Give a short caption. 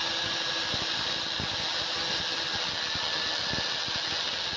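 Handheld electric angle grinder with an abrasive cut-off disc cutting through steel rebar, a continuous high motor whine over the hiss and rasp of the disc in the steel. The motor's pitch sags under the load of the cut and rises again as it runs freer.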